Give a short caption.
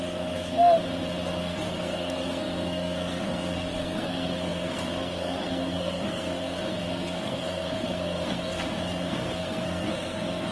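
FDM 3D printer at work: its stepper motors whir in stepped, shifting tones as the print head moves over the bed, over a steady fan hum.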